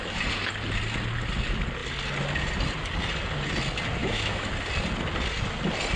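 Wind on the microphone and bicycles rolling over a dirt trail, with a few light clicks and knocks from the bikes, under a faint steady engine drone from a powered paraglider flying nearby.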